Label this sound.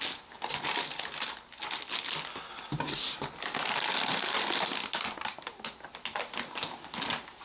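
plastic bag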